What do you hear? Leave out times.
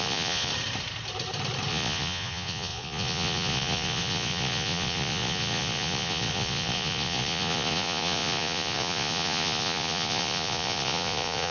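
ZDZ 500cc four-cylinder two-stroke aircraft engine running on a test stand and spinning its propeller, on its first test run.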